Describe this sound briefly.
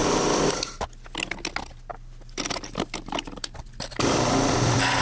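Light clicks and taps of small tools being handled on a wooden bench.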